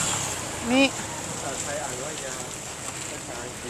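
Street traffic noise: a vehicle passing close at the start, fading within about half a second, then steady street noise with faint voices in the background.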